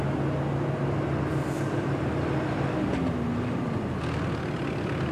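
Forklift running as it drives across a factory floor, a steady motor hum whose pitch dips and comes back up about three seconds in.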